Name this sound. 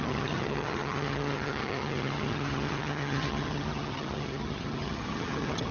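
traffic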